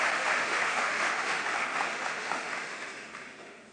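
An audience clapping, a steady dense patter of many hands that dies away over the last second or so.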